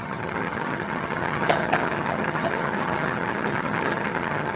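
A pan of sweet potato and corn in coconut milk boiling hard, a steady bubbling with scattered small pops.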